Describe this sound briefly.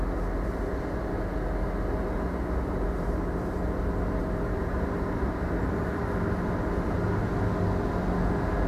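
Electric locomotive hauling a passenger train, approaching and passing.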